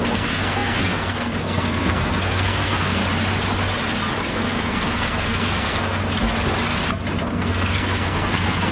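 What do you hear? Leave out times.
A heavy engine running steadily with a low hum, under continuous rattling and clattering.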